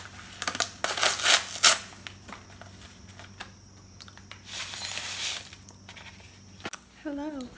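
Paper instant-oatmeal packet crinkling and being torn open: a few loud rustling bursts in the first two seconds and a softer spell of rustling later. A steady low hum sits underneath and cuts off suddenly shortly before the end.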